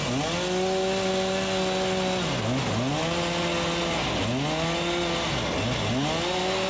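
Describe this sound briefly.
Petrol chainsaw held at full throttle cutting through a wooden board, a steady high engine note.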